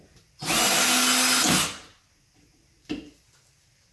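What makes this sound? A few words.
drill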